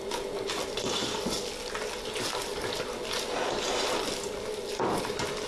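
Silicone spatula stirring and scraping thick mashed potato around a stainless steel pot, a soft continuous scraping with small ticks. Near the end come two sharper knocks of the spatula against the pot.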